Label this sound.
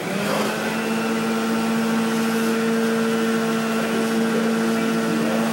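hair clippers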